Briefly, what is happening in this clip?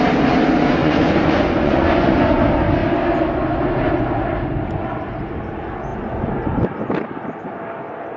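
Airbus A350-900's twin Rolls-Royce Trent XWB turbofans at takeoff thrust as the airliner rolls, lifts off and climbs past.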